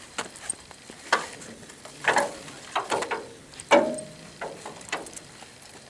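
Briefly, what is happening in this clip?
Ratchet tie-down straps being worked to secure a load on a trailer: scattered clanks and rattles of the strap hardware.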